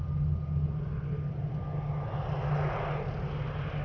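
Jet airliner engine noise over a steady low rumble, swelling to a peak about three seconds in and then easing as the aircraft passes.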